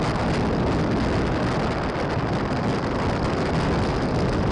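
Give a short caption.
Steady rushing rumble of a wheeled dryland mushing rig rolling fast over wet tarmac behind a running dog team, with wind buffeting the microphone.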